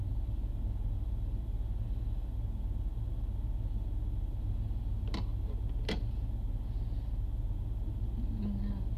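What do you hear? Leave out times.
A steady, loud low rumble runs throughout, with a few brief faint clicks.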